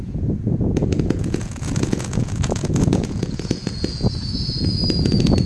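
A 105-shot fan cake firing a rapid, continuous barrage: dense overlapping pops and crackles over a constant low rumble of launches. About three and a half seconds in, a high whistling tone joins and carries on to the end.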